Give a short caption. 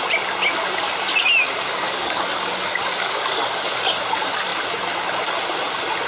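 Steady rush of a running creek, with small birds chirping over it.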